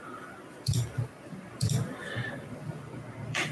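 Three short, sharp clicks over faint room tone: two about a second apart, the third near the end.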